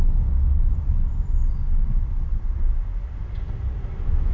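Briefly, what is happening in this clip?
Road noise inside a moving car, picked up by a windshield dashcam: a steady low rumble of tyres and engine.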